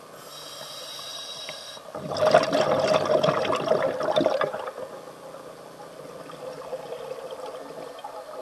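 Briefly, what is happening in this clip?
Scuba diver breathing through a regulator underwater.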